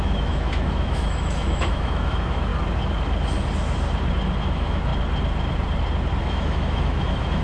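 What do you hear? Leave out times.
Cabover Peterbilt 362 semi's diesel engine running with road noise as the rig slows and comes to a stop.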